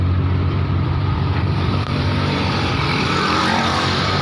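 Truck engine running steadily with an even low hum.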